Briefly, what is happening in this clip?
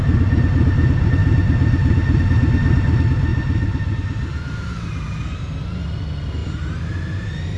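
Touring motorcycle engine running at low speed with a steady rumble and a faint high whine over it, as the bike rolls slowly and stands.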